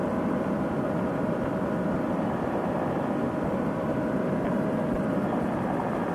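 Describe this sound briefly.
Steady drone of a paramotor trike's engine and propeller in cruising flight, heard through a Bluetooth headset microphone that cuts off the high end.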